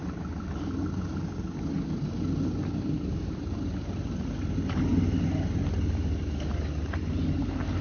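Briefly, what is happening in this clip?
Low engine rumble of a motor vehicle.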